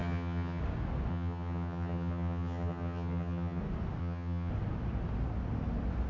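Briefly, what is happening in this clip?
Steady city traffic noise from a busy road, heavy in the low end.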